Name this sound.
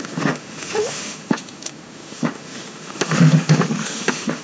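fish handling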